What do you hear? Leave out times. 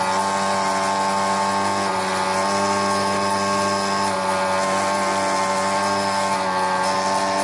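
Automated key-cutting machine running, its high-speed cutting spindles giving a steady multi-tone whine.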